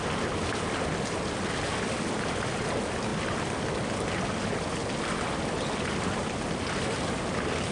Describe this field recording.
Stream of sound, Cicadas sound, Waterwheel, Hot weather, Zoom H2n MS+XY